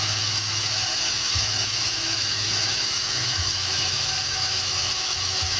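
Steady machine whir: a loud, even hiss with a low hum underneath that dips briefly about every two seconds.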